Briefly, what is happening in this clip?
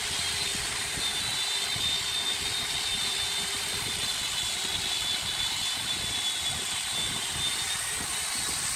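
Electric angle grinder with a sanding disc running against a wooden vase turning on a lathe: a steady high whine that wavers slightly in pitch, over the hum and rumble of the lathe.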